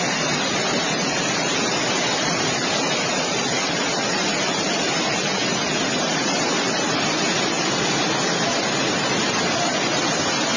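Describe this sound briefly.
Fast-flowing floodwater rushing and churning down a street: a steady, loud rush of water that does not let up.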